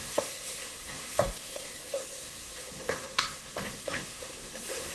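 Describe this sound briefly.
Wooden spatula stirring and scraping minced meat with onion and grated carrot in a stainless steel pot, with irregular knocks against the pot over a light frying sizzle.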